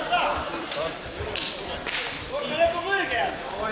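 Several voices calling and shouting over one another around a grappling match, with two sharp smacks about one and a half and two seconds in.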